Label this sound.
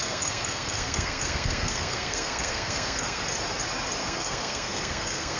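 insect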